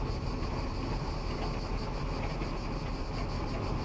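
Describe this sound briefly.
Steady rumble of a vehicle on the move, engine and road noise heard from inside it.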